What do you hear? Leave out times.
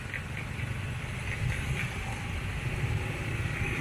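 Motor scooter traffic at low speed: many small scooter engines and tyres give a steady low rumble.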